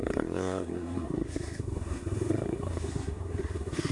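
Honda Grom's single-cylinder four-stroke engine revving briefly about half a second in, then running steadily at low revs as the bike rolls along a rough dirt trail.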